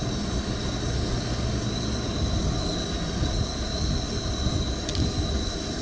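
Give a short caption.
Wind rumbling and buffeting on the microphone.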